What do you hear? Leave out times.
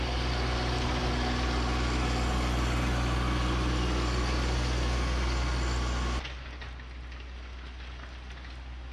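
Kubota B2601 compact tractor's three-cylinder diesel running under load as it pushes wet, heavy snow with a plow, getting steadily louder as it comes closer, with a rushing scrape of blade and snow over the engine.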